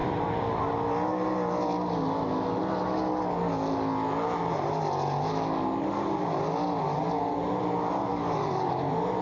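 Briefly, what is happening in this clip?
A field of 410 sprint cars racing on a dirt oval: several methanol-burning V8 engines running together in one loud, unbroken wail, their pitches wavering up and down as the cars lap the track.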